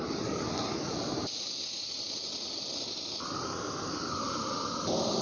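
Large gas-fed roofer's blowtorch running at full flame with a loud, steady rushing hiss as it scorches the inside of a wooden beehive box. Its tone shifts abruptly a few times.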